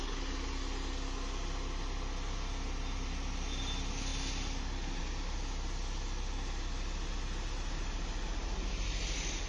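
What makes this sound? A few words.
road roller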